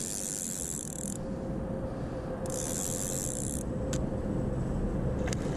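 Spinning reel being cranked as a hooked fish is reeled in toward the boat, over a steady low rumble and a faint steady hum. A high hiss lasting about a second comes at the start and again about halfway through.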